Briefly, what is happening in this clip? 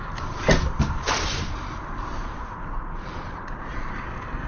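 Hand-squeezed barrel-type caulking gun laying a bead of bond breaker silicone: irregular clicks and knocks from the trigger and plunger over a low steady hum.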